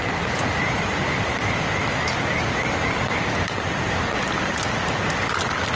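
Plastic pudding cup being handled and turned over a steel camp cup, giving a few sharp clicks about one and a half and three and a half seconds in and a flurry of small clicks and crinkles near the end, over a steady background hiss.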